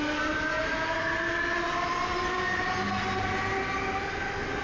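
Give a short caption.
Mumbai Central Railway suburban EMU local train pulling out. Its traction motors whine in several tones that rise steadily in pitch as it accelerates, over the running noise of the coaches and wheels.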